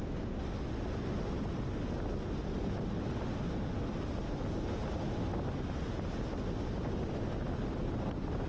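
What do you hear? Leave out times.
Steady road and wind noise of a car driving at speed: a constant low rumble with no change in loudness.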